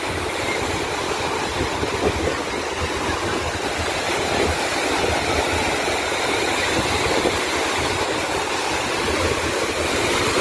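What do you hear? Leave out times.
Sea surf washing in and breaking against a shore of large rocks, a steady rushing noise with no let-up.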